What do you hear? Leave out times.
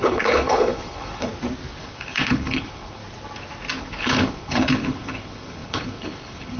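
Scattered light clicks and taps of fingertips and a small tool against a CR1220 coin-cell battery and its holder on a radio transmitter's circuit board, as the new battery is seated.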